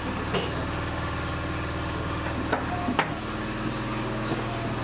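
Steady low hum of auxiliary machinery running in a lifeboat's engine room while the main engines are stopped, with a few light knocks, the sharpest about three seconds in.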